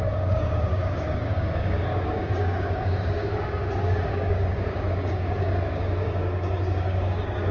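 Steady low rumble under a hubbub of voices, echoing in an underground car park.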